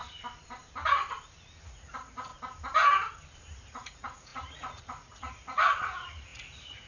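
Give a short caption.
A chicken clucking in quick steady runs, each run topped by a louder call.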